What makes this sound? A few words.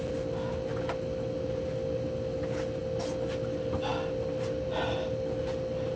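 breathing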